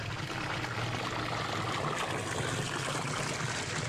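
Water pouring from a spout into a hot-spring bathing pool: a steady splashing that swells slightly about a second in.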